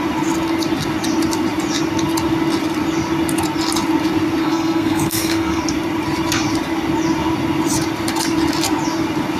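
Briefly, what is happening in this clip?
Scissors snipping through the stiff edge seam of a disposable surgical mask: scattered, irregular sharp clicks over a steady low hum.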